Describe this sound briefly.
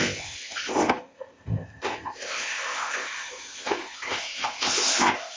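Kitchen towel paper rewinding machine running.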